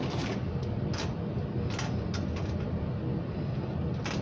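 Square pretzels set down one by one on a metal sheet pan: about five light, irregularly spaced clicks over a low steady hum.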